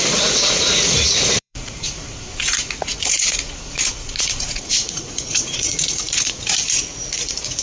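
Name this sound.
plastic packet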